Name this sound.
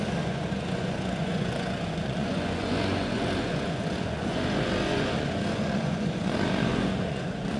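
kart engine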